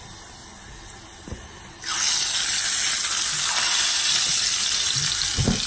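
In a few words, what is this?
sizzling oil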